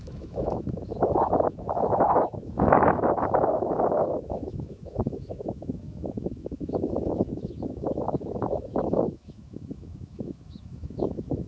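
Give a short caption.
Wind buffeting the microphone of a camera filming from a moving car, with road rumble underneath.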